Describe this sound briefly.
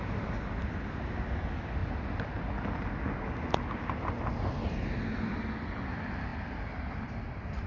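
Wind rumbling on the microphone.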